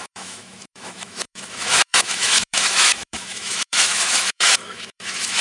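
Sound played in reverse: a string of short hissing noises, several swelling and then cutting off sharply, split by brief dropouts, over a faint steady hum.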